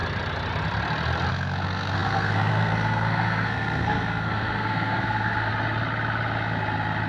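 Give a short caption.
Diesel tractor engines working under load as a Powertrac Euro 50 tows a Sonalika DI 50 with its rotavator out of the mud.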